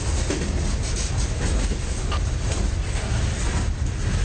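Freight cars (covered hoppers and open hopper cars) rolling past close by: steady noise of steel wheels running over the rails, with a few faint clicks.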